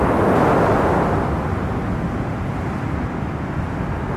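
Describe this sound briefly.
Recorded ocean waves from a sound piece.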